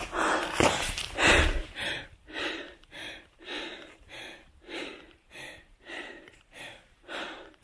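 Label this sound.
footsteps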